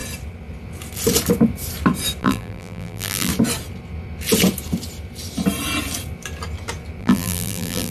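Chinese cleaver chopping scallions on a wooden chopping block: sharp, irregular chops roughly one a second, with a longer scrape of the blade across the board near the end as the cut pieces are gathered up.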